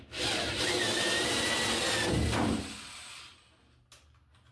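A wood-shaping stroke on plywood, then a corded power tool runs for about three seconds with a steady whine while cutting wood, and stops. A few light clicks follow.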